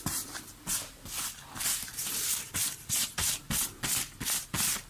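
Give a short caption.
Paper banknotes rustling and crinkling as hands shuffle and spread a pile of rupee notes.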